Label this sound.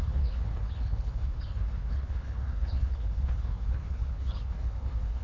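vehicle engine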